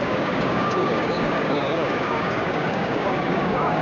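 Crowd of spectators chattering, many voices overlapping into a steady murmur with no single speaker standing out.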